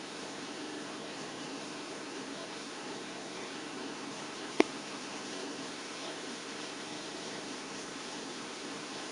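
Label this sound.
mains hum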